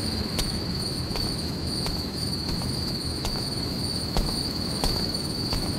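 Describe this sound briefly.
Crickets chirping, faint and steady: a continuous high trill with a quicker pulsing chirp above it.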